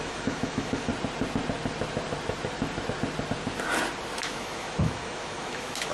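Kneadable putty eraser dabbed quickly on hot-press watercolour paper, lifting graphite to soften the shading: soft, even taps about five a second that stop about three and a half seconds in. A single low thump follows, then a brief hiss near the end.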